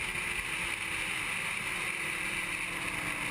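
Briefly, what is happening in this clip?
A 2007 Honda CBR600RR's inline-four engine at racing speed, its pitch rising and falling over and over as the rider accelerates, shifts and rolls off through corners, under a steady loud rush of wind noise.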